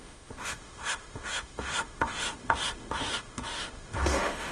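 A pastel stick scrubbing back and forth on paper while colouring in a shape: quick scratchy rubbing strokes, about three a second, with a heavier scrub and a light bump on the table near the end.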